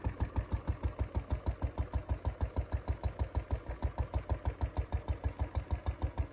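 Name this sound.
stationary engine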